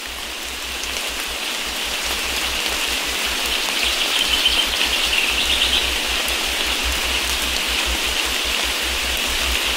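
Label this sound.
rain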